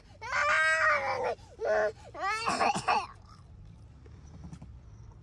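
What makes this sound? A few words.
child crying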